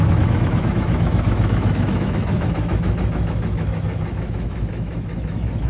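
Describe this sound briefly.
Siemens washing machine's inverter motor spinning the laundry-filled drum, here turning the reversed way.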